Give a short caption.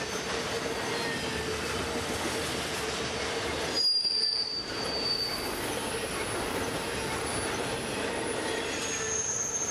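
Double-stack intermodal well cars of a long freight train rolling past close by: a steady, loud rumble and rattle of wheels on rail, with high-pitched wheel squeals that come and go several times.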